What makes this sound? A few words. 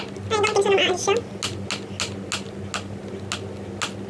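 fingernail on cardboard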